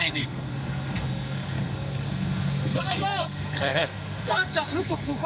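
Car engine and road noise heard from inside the cabin while driving: a steady low drone. Men's voices talk over it from about halfway through.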